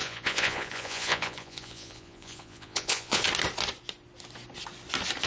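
Protective wrapping being peeled off a new iPad Air: irregular crackles and rustles, loudest a little past the middle and again near the end.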